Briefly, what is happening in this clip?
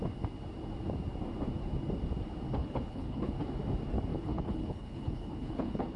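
Narrow-gauge passenger train running along the track, heard from on board: a steady low rumble with irregular clicks of the wheels over the rail joints, and a thin high whine.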